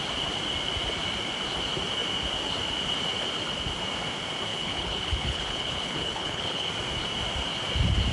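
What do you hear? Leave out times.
Mountain stream running over rocks and small cascades, a steady rushing noise.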